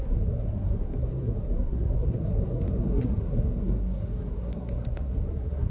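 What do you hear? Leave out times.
Vintage tram, Trondheim Sporvei no. 6, rolling slowly across the depot tracks.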